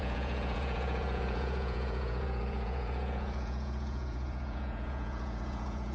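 Stump grinder's engine running steadily with a deep, even hum while the machine is worked from its control levers.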